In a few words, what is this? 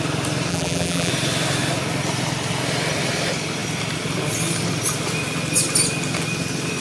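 rustling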